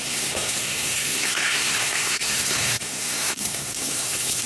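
Food sizzling in a hot frying pan: a steady, fine crackling hiss with a few light clicks.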